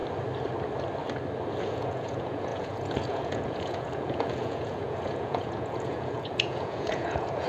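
Fingers mixing wet rice with dal and mashed potato on a steel plate, soft squishing with a few light ticks, over a steady background hiss.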